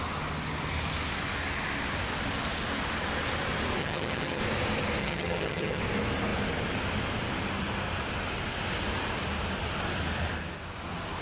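Steady motorway traffic noise with a large coach passing close by, the sound swelling to its loudest around the middle and falling away near the end.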